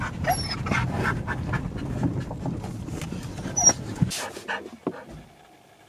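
Husky-type dog panting quickly and evenly, with a couple of brief high whines, until the panting stops about four seconds in.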